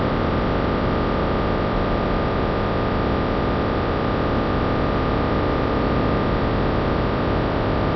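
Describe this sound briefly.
Steady hiss of a recording's background noise with a thin constant tone running through it. No other sound.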